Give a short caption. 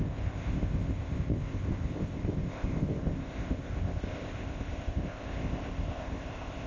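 Sea waves breaking and washing against a rocky shore, under a steady low rumble of strong wind buffeting the microphone.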